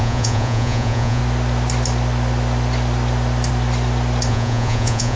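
About seven short computer mouse clicks, a couple of them in quick pairs, over a steady low electrical hum and hiss.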